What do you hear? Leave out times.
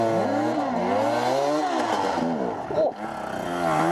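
Dirt bike engine revving over and over, its pitch rising and falling with the throttle.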